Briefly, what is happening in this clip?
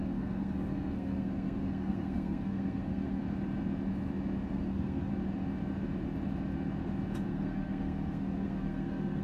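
Steady cabin drone of an Airbus A330neo airliner in flight, its Rolls-Royce Trent 7000 turbofans giving a loud, even rumble with a strong low hum, heard from a seat by the wing.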